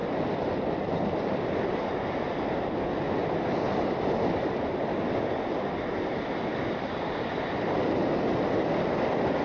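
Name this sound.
skiing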